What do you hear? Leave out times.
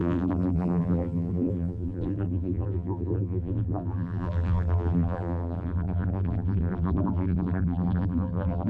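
Muffled underwater water ambience: a low, steady rush with faint gurgling and bubbling.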